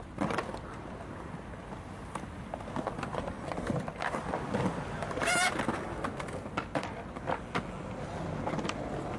Rose Walk, The Level, Brighton, Vereinigtes Königreich - Brighton - The Level - Skater Park
In Brighton at the Level - a public skater park - the sounds of skating
soundmap international:
social ambiences, topographic field recordings